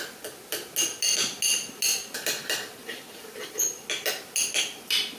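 Eating utensils clinking repeatedly against a dish, about three sharp clinks a second, each ringing briefly.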